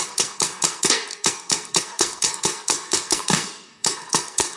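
Piranha CO2 paintball gun fired rapidly, a quick even string of sharp pops at about four to five shots a second, with a brief pause before it resumes near the end.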